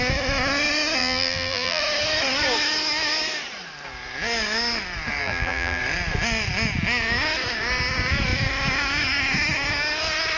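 Small nitro engine of a radio-controlled car revving up and down as the car drives and spins on dirt, its pitch rising and falling constantly, easing off briefly about three and a half seconds in.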